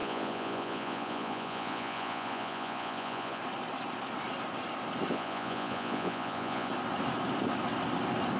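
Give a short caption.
Northwest 80D crane's engine running steadily as it lowers a load on the hook.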